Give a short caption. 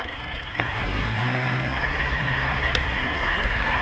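Car engine pulling away and accelerating.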